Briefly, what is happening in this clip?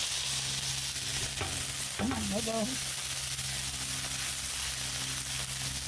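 Ground beef and breadcrumb patties sizzling steadily on a hot flat-top griddle as they are smashed flat with a metal spatula.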